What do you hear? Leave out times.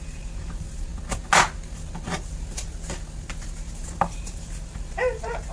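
Kitchen knife chopping through a peeled opo (bottle gourd) onto a wooden chopping board: sharp single chops at uneven gaps, about six in all.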